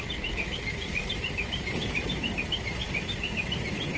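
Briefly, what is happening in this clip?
ACE Hydra mobile crane's diesel engine running steadily.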